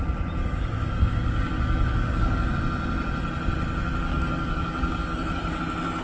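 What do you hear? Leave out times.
Small electric motor of a remote-control boat whining steadily as the boat runs across the water, over a low rumble.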